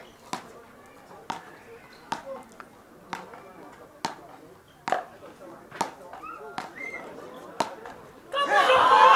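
A road tennis rally: wooden paddles knocking a felt-stripped tennis ball back and forth, a sharp knock about once a second, around nine in all. Near the end the crowd breaks into loud cheering and shouting as the point is won.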